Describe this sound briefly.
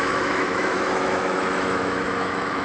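Military helicopter flying overhead.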